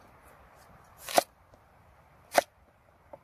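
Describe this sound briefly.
A cleaver chopping peeled raw potatoes on a wooden cutting board.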